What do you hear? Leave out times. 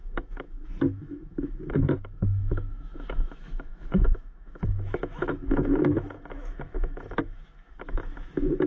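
Irregular clicks, knocks and rustling of equipment being handled and stowed in an ambulance's storage cabinets, with cabinet doors and latches being worked, over a low steady hum.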